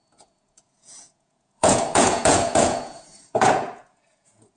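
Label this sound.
hammer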